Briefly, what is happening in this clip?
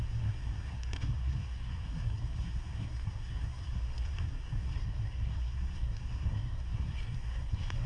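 Jeep Wrangler driving slowly on a dirt trail: a steady low engine drone.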